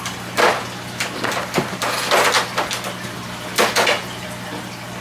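Hands handling flexible fuel tubing and a small metal breather fitting: several short scrapes and clicks, the loudest about two and a half and four seconds in, over a steady low electrical hum.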